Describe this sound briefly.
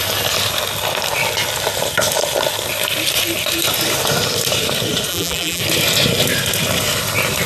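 Wooden stick stirring and pressing thick ragi (finger millet) porridge in an aluminium pot, with a steady sizzling hiss. Scattered sharp clicks and knocks run through it.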